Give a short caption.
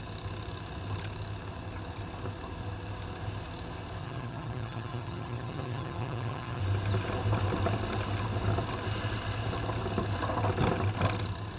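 Toyota Land Cruiser engine running with a steady low hum and occasional knocks.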